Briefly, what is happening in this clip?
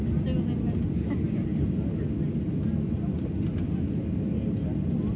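Steady low rumble of a Boeing 737's cabin while the airliner taxis after landing, engines near idle, with faint passenger chatter over it.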